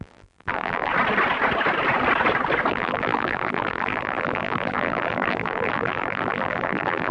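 Audience applauding, a dense steady clatter of many hands clapping that starts suddenly less than half a second in, after a brief dropout.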